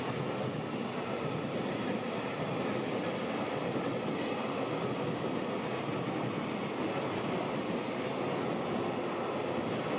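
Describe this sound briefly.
Freight train passing close by: an EF210 electric locomotive and its long rake of container wagons rolling over the rails.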